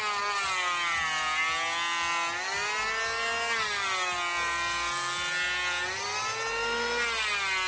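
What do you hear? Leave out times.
Metabo HO 26-82 electric planer (620 W motor, two-knife cutter head up to 17,000 rpm) running and planing wood under load.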